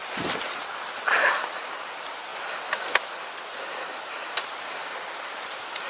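Footsteps pushing through tall dry grass and reeds: rustling, with a louder brush of stems about a second in and a few sharp snaps later, over a steady hiss.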